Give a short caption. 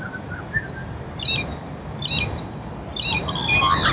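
Australian magpies calling: a few short, spaced chirps.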